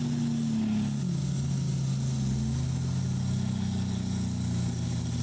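Four-wheel-drive hardtop engine running under load while towing another hardtop through mud; its revs drop about a second in, then build back up and hold.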